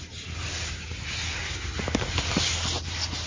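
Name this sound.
hand rubbing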